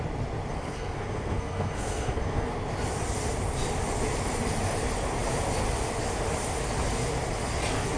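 Bombardier T1 subway car running through a tunnel, heard from inside the car as a steady rumble. From about two and a half seconds in, a high hissing screech of the wheels on the rails rises over it, with a few faint knocks.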